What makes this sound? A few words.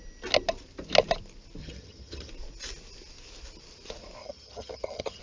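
footsteps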